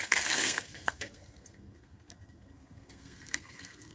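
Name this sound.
rustling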